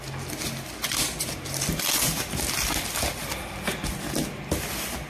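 Scissors cutting through a padded plastic mailer wrapped in clear tape, with the plastic crinkling and crackling as it is cut and pulled open; an irregular run of clicks with a few louder snips.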